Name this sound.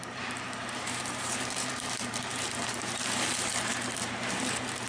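plastic bag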